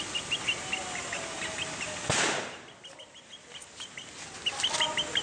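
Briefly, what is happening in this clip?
Chickens calling.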